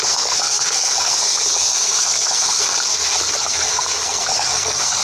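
Running water of a shallow stream, a steady babbling hiss with fine splashing trickles.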